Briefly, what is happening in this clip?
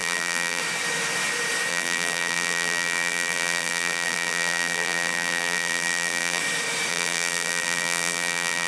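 Steady high-pitched jet turbine whine from a parked Sukhoi Su-35 fighter, two close piercing tones over a constant rushing hiss, holding level without rising or falling.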